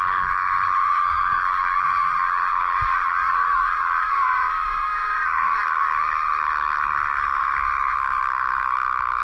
Lake Kermezys, Lithuania, underwater sound
Underwater sounds in lake Kermezys. Intensity varies depending from the sun intensity.